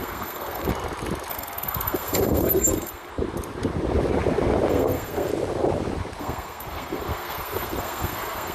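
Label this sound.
wind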